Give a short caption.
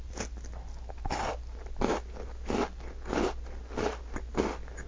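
Close-miked biting and chewing of chocolate-coated Tim Tam biscuits.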